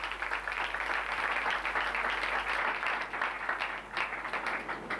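An audience applauding: many hands clapping together in a dense patter, with single sharper claps standing out toward the end.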